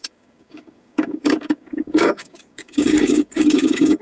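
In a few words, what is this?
metal handling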